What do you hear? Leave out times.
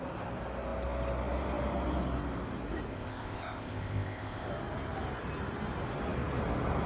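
Road traffic.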